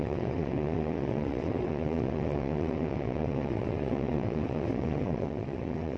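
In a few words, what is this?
ship engine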